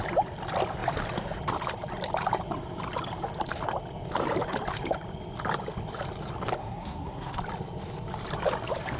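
Water splashing and trickling in an ice-fishing hole as a small lake trout is grabbed and lifted out by hand, with irregular small clicks and knocks throughout.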